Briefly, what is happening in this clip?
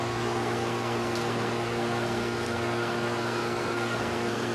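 Steady low electrical hum of a running fan or motor, with a couple of faint light clicks.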